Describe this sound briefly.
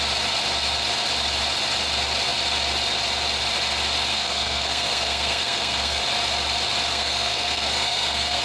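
Film projector running steadily: a continuous motor whir with a low, evenly pulsing hum underneath.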